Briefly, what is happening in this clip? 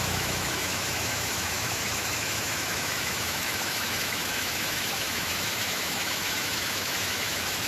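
Small waterfall trickling and splashing down a rock face into a rocky streambed: a steady rush of water.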